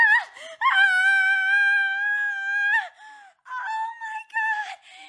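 A woman's high-pitched shrieking, with no words. A few short wavering cries come first, then one long steady shriek of about two seconds, then more wailing cries near the end.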